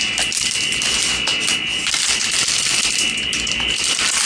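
Clear plastic flower sleeves crinkling in irregular small crackles as wrapped bouquets are handled and lifted.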